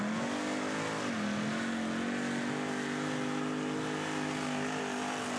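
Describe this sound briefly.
Mud trucks on oversized tractor tires revving hard as they churn through a mud pit. The engine pitch climbs and drops several times.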